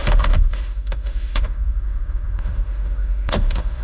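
Hard plastic knocks and clicks as a car radio head unit is pushed and seated back into its dashboard slot. There are a few sharp taps, the loudest about three and a half seconds in, over a steady low rumble.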